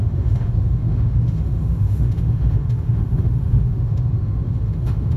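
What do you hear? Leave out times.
Car cabin noise while driving slowly.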